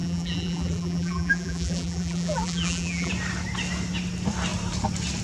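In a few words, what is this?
animal calls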